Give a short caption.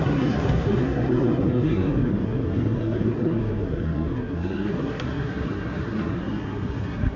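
Motorcycle engine running under way with wind and road noise.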